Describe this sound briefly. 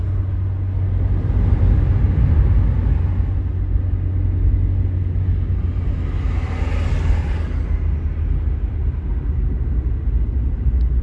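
Steady low road and engine rumble of a moving car, heard from inside the cabin, with two brief swells of hiss as traffic goes by.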